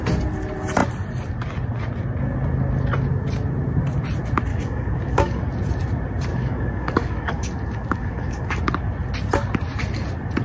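Yonex EZONE tennis racquet striking balls fed from a ball launcher: three sharp hits about four seconds apart, with fainter ball bounces and ticks between them over a steady low rumble.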